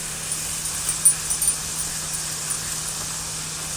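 Potato chips deep-frying in hot oil in a wok: a steady high sizzle, with a few small clicks and pops in the first two seconds.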